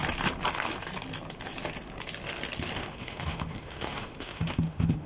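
Clear plastic packaging bag crinkling faintly as small cardboard boxes of gel polish are pulled out of it by hand.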